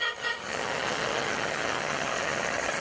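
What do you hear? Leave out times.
Military 6x6 trucks running steadily as they drive past in a line.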